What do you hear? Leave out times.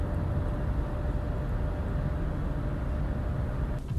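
Car driving along a highway, heard from inside the cabin: a steady low rumble of engine and tyre road noise.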